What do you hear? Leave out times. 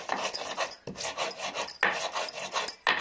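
Stone muller scraped and ground back and forth on a sil batta grinding stone, crushing green chillies, garlic and salt.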